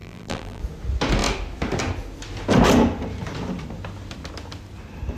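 A door being handled: several short knocks and clunks, the loudest about two and a half seconds in.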